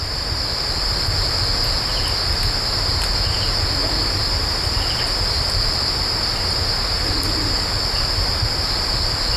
達保農場三區, 土坂, 達仁鄉 - Late night in the mountains
Late night in the mountains, Insect noise, Stream sound